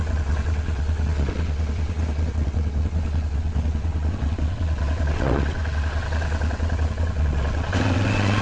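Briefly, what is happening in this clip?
Off-road vehicle engine running steadily under way, with clattering and knocks from the rough trail.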